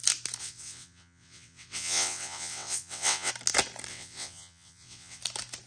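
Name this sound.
card pack wrapper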